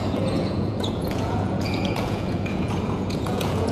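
Badminton rackets striking the shuttlecock several times in a doubles rally, with short sneaker squeaks on the court floor, echoing in a large sports hall.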